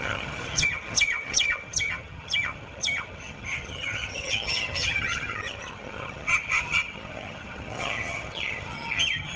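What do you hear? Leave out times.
Pair of Laysan albatrosses in their courtship dance: quick runs of sharp bill clacks mixed with short high calls, four or five in a row, repeated several times.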